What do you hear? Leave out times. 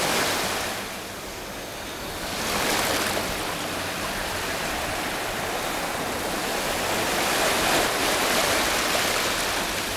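Ocean surf washing in and out.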